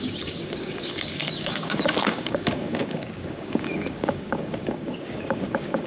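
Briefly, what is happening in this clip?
Outdoor creek ambience with a steady hiss and scattered sharp clicks.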